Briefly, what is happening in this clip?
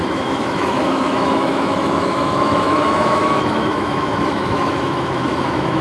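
Sur-Ron X electric dirt bike's motor and belt drive whining while riding.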